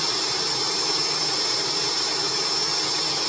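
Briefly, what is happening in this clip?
A RIDGID FlexShaft drain-cleaning machine, driven by a drill, spinning its flexible shaft inside the blocked drain line. It runs with a loud, steady whine.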